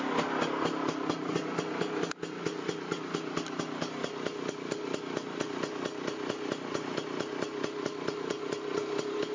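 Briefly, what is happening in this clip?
2005 Genuine Stella 150's single-cylinder two-stroke engine idling through a freshly fitted Polini exhaust, with a steady, even pulse.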